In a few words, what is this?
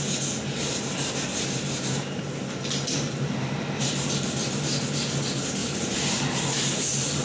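hand rubbing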